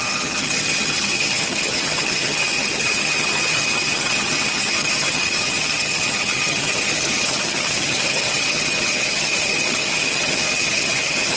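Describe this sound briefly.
Helicopter turbine engine and rotors running steadily in flight, heard from inside the cabin with the door open: a constant loud rush with a steady high-pitched whine over it.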